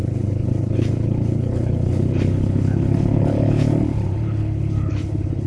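Motorcycle running through an aftermarket exhaust under acceleration on the road: the engine note rises steadily for a couple of seconds, then drops abruptly about four seconds in as the throttle eases or a gear changes.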